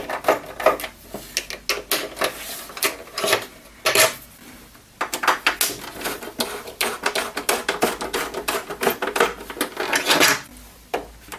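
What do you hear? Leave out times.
Small screwdriver unscrewing screws from a PlayStation 3's plastic case: a steady run of irregular clicks, ticks and scrapes from the tip in the screw heads and the hard plastic shell being handled, with a few louder single clacks.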